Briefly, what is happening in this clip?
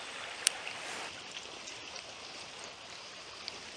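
Small rocky stream running, a faint steady rush of water.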